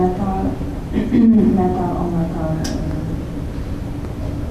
Słubice, Polen - at the garage
waiting to get to the counter at the garage, having to have our car fixed.